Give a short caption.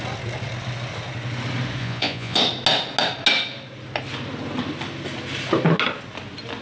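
Sharp metallic clinks and knocks from a ceiling fan's aluminium motor housing and stator being handled and taken apart, coming in several quick clusters.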